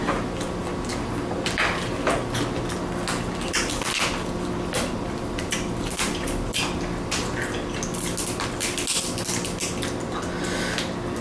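Eating a seafood boil: irregular faint sharp cracks and wet squishes of shellfish being cracked, peeled and chewed.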